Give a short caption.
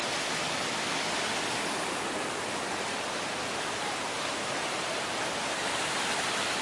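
Mountain creek rushing and splashing over boulders in small cascades: a steady, unbroken rush of whitewater.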